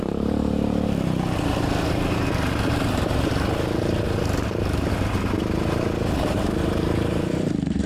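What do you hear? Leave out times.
Sport quad ATV engine running under hard riding, its pitch rising and falling as the throttle is worked, with tyres and gravel clattering.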